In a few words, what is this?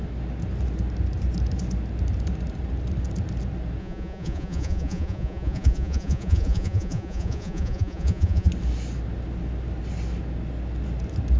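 clicks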